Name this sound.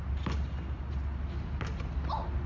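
basketball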